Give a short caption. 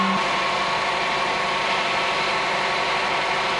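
Metal lathe running with a steady motor hum as the chuck turns the newly threaded lead screw.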